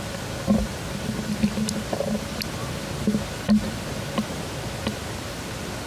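Dry leaf litter crackling in scattered, irregular taps and ticks under a young macaque's hands and feet as it moves and forages, with the sharpest tap about three and a half seconds in.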